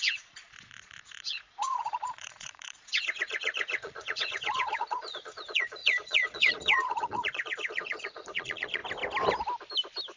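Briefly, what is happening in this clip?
A knife scraping scales off a fish in quick, short strokes.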